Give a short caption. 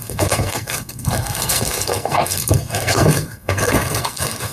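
A cardboard diamond painting kit box being handled and opened: scattered knocks and clicks with rustling between them.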